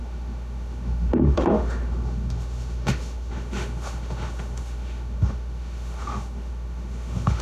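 Flour-and-milk pancake batter being stirred with a silicone spatula in a plastic mixing bowl, with a quick cluster of loud knocks about a second in and a few single knocks of the spatula against the bowl after that.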